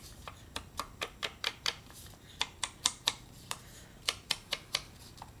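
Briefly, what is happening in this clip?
Foam ink-blending sponge tool dabbed again and again against a small die-cut paper picture.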